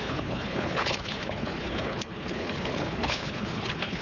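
Groceries being unloaded from a metal shopping cart into an SUV's cargo area: a few sharp knocks and rattles over a steady rushing noise.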